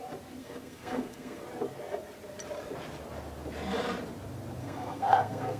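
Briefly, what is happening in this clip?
Hand caulking gun squeezed to lay beads of construction adhesive on wood.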